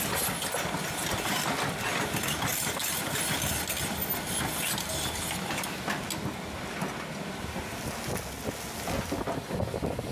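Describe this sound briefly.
Volvo crawler excavator's diesel engine running steadily under load while its steel bucket scrapes and knocks against a granite block.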